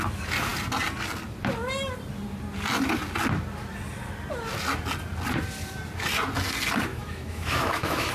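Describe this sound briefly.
Domestic cat meowing several times, with a few sharp knocks.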